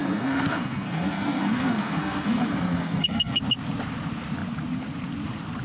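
Watercraft engine running, its note rising and falling over and over. A quick run of four short high pips comes at the start and again about halfway through.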